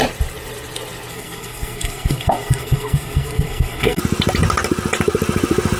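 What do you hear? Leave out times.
Wooden spatula stirring chunks of pork in sauce in a metal pot.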